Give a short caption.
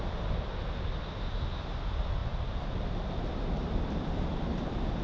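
Wind buffeting the microphone: a steady, rumbling noise with an even hiss above it.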